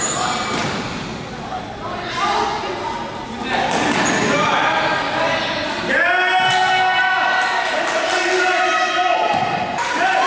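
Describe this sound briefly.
A basketball bouncing on a hardwood gym floor during play, with players and spectators shouting and talking. The sound echoes around a large hall.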